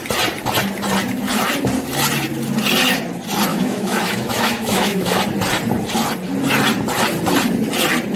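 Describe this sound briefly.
Wire whisk beating cocoa cake batter in a plastic bowl.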